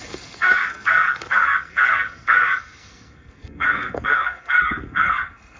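Crow caws: five harsh caws in a quick, even series, a short pause, then four more.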